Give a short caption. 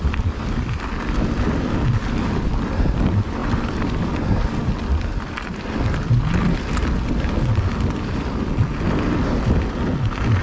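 Wind buffeting the camera microphone while a Trek Fuel EX 8 full-suspension mountain bike rolls along dirt singletrack, with tyre noise on the dirt and frequent rattles and knocks from the bike over bumps.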